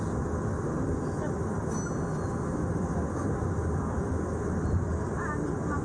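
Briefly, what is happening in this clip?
A busy, steady din of voices and traffic-like noise.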